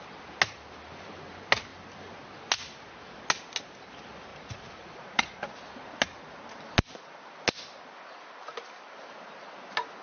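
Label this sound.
machete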